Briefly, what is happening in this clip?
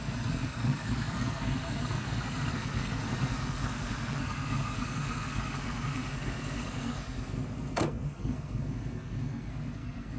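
Fuel-injected 347 cubic-inch V8 idling steadily.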